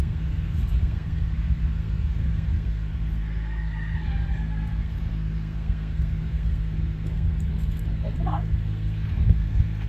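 Steady low rumble of wind and background noise, with a rooster crowing faintly once near the middle and a short higher call near the end.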